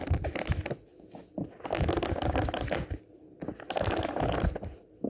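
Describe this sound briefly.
Pages of a thick paperback book flipped quickly under the fingers.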